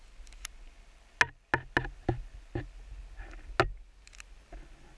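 Underwater sound picked up through a GoPro Hero 3+ waterproof housing: a steady low rumble of water against the case, with a run of sharp, irregular knocks and clicks in the middle as the housing is handled and bumped underwater.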